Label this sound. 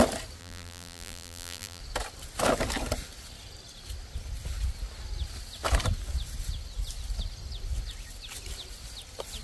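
rustling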